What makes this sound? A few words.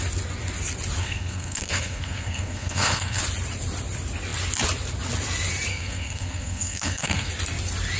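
seed stripping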